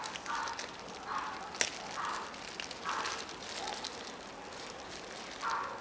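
A small plastic sachet of silicone grease being handled and worked open with a thin screwdriver, with light crackling and one sharp click about one and a half seconds in. A series of short hoarse bursts, often in pairs, repeats in the background.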